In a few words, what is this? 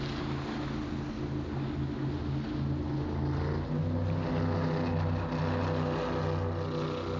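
motorboat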